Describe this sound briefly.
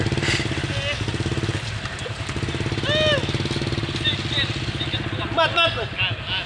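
Small low-capacity underbone motorcycle engine running under load and unable to pull the bike up a slippery dirt slope while it is pushed from behind. The engine note holds fairly steady throughout, with voices over it at times.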